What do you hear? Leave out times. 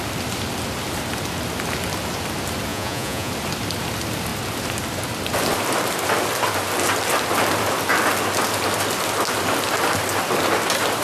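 A steady hiss of fine, rain-like patter made of many small ticks.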